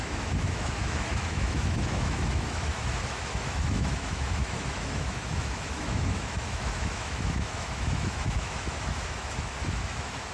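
Storm wind gusting over the microphone: a low rumble that rises and falls in uneven gusts, with a fainter hiss above it.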